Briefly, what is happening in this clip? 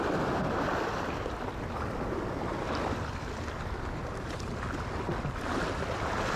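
Small sea waves washing and splashing against the rocks of a breakwater, with wind buffeting the microphone.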